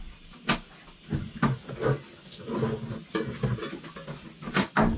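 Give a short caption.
Irregular knocks and clatter with quiet gaps between.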